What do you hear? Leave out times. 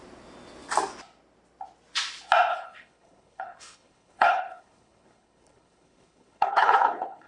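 Chef's knife slicing garlic cloves on a wooden cutting board.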